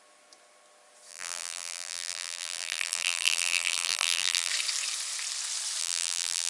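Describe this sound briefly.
Flour-dredged chum salmon pieces sizzling in hot oil in a frying pan.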